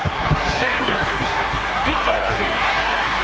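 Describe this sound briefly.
Basketball game in an arena: a steady crowd din with many short, high squeaks of sneakers on the hardwood court.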